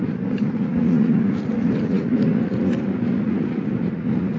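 Steady engine hum of a motor vehicle, a low drone that drifts slightly in pitch.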